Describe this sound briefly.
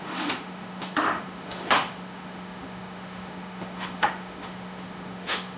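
Scattered sharp clicks and light clatter of circuit boards and a mitre gauge being set down, slid and picked up on the metal table of a scroll saw, over a faint steady hum.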